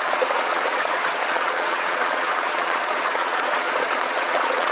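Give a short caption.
Small forest stream flowing over rocks and little cascades, a steady, even rush of splashing water.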